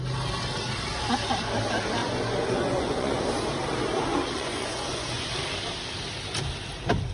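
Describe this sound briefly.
Automatic car wash machinery heard from inside the car: spray and blowers rushing over the body over a steady low hum.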